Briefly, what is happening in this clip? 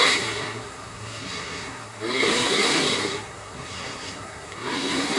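A woman breathing audibly close to a head-worn microphone.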